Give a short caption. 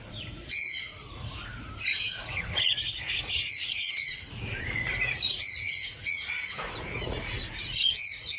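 Caged small birds chirping in quick, high-pitched calls.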